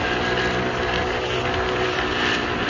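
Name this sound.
engine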